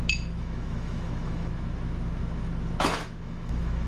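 Metal tools and small parts clinking at a car's rear brake caliper and hub: a short ringing clink just after the start and a louder, brief clatter about three seconds in, over a steady low hum.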